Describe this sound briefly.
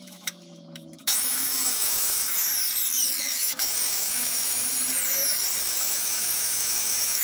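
Electric power tool cutting into a concrete block wall, raising dust.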